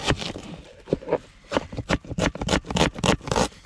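Kitchen knife slicing a red onion on a plastic chopping board: a run of sharp chopping taps. After the first second they settle into a steady pace of about three to four a second.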